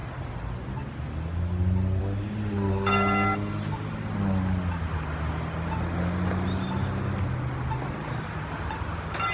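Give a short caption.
City street traffic at an intersection: a steady low engine rumble.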